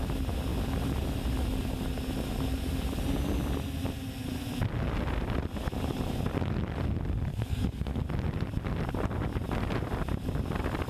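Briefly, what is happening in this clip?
Multirotor drone's electric motors and propellers buzzing steadily, heard from its own onboard camera, the pitch shifting up and down a few times. Wind rushes over the microphone.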